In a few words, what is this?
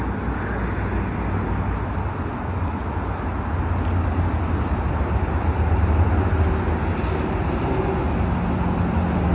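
traffic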